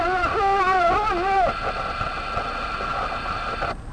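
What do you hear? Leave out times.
Taxi dispatch two-way radio channel: a loud, hissy, heavily distorted transmission carrying a strained, garbled voice.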